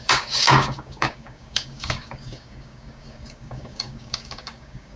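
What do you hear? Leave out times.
Irregular sharp clicks, snaps and clatters as a computer motherboard is handled and a small aluminium heatsink is worked off it, its plastic fasteners being cut away.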